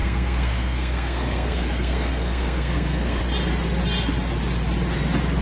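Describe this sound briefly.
A steady low engine drone, even and unbroken.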